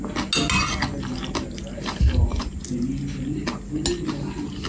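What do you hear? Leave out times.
Metal fork and spoon clinking against a ceramic bowl of curry, with soft chewing between the clinks.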